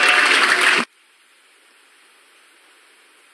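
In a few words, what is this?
hiss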